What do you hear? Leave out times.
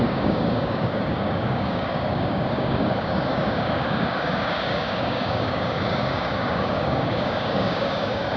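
Emirates Boeing 777 twin jet engines running at low taxi power as the airliner rolls slowly along the runway: a steady jet whine and rumble that holds level throughout.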